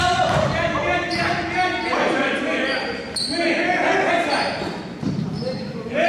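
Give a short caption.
A basketball bouncing on a hardwood gym court during a game, with players' and onlookers' voices calling out and echoing around the large hall.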